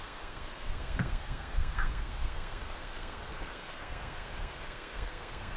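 Steady rushing outdoor ambience with a low rumble underneath, and one sharp knock about a second in.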